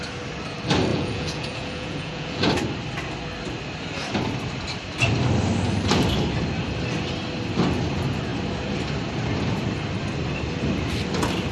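Teacup amusement ride turning: a steady mechanical rumble with a faint hum, rising in repeated louder swells every second or two.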